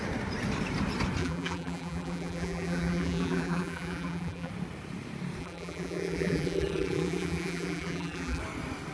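Kubota tractor's diesel engine running steadily, mixed with motorbikes passing on the road, which swell louder about six and a half seconds in.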